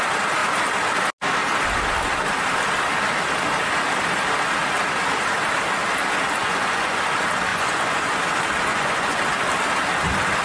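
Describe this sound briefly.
Steady rain falling, an even hiss of drops.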